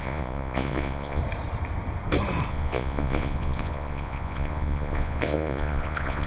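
Wind buffeting the microphone of a camera mounted at water level on a kayak, with choppy water lapping close by and a few sharp knocks about half a second in, near the middle, and near the end.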